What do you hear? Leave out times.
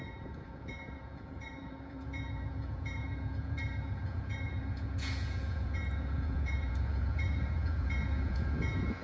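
GE Genesis diesel locomotive pulling a passenger train into the station, its engine rumbling louder as it comes alongside.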